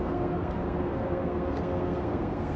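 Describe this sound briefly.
A container ship's engines and onboard machinery running: a steady drone with several held tones over a low rumble.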